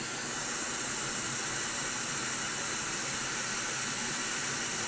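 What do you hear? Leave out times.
Hot air rework station blowing a steady hiss of hot air onto a graphics card's PCIe edge connector, heating a glued gold pad to loosen it before it is pried off.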